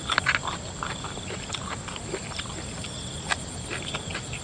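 Close, wet chewing and lip-smacking clicks of a man eating spicy raw shrimp, busiest in the first second and then scattered.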